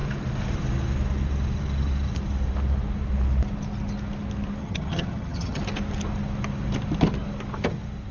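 Car keys jangling in hand, with scattered light clicks, then a louder click of a car door latch being opened about six and a half seconds in, over a steady low hum.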